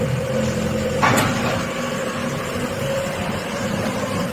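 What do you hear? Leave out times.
Yanmar diesel engine of a Shanding SD75W wheeled excavator running steadily under a continuous whine.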